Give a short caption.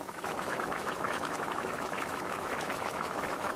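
Ash gourd curry bubbling in a pan.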